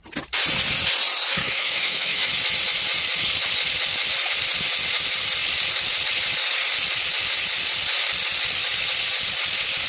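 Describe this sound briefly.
DeWalt angle grinder running with its abrasive disc against a steel pinion gear, grinding the metal.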